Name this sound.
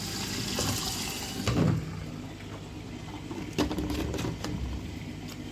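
pouring liquid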